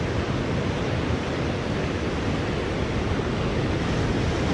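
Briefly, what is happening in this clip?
Ocean surf breaking and washing over rocks, a steady rushing with wind on the microphone.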